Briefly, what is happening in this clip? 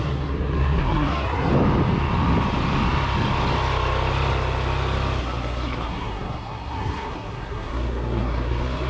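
Motorcycle engine running while riding along a dirt road.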